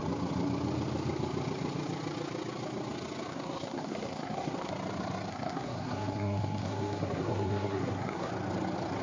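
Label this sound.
level crossing alarm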